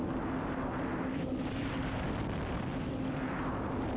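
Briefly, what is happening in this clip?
Yamaha WaveRunner four-stroke personal watercraft engine running steadily at speed, with wind on the microphone and the hiss of water.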